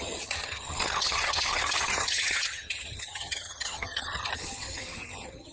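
Aerosol lacquer spray-paint can spraying with a hiss. The hiss is loudest in a long spray about half a second in, then continues in shorter, quieter spurts.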